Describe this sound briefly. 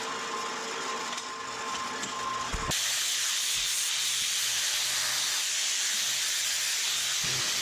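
A band saw running and cutting a small aluminium block, with a steady hum.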